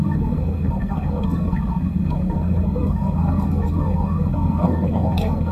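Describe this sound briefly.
Shallow rocky river rushing steadily over stones.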